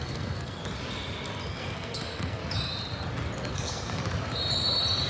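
Many basketballs dribbled at once on a hardwood gym floor, a dense, continuous patter of overlapping bounces in a large hall. Short high squeaks of sneakers on the court come through, the loudest lasting about a second near the end.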